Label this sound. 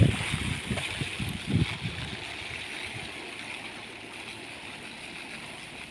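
winnowing fan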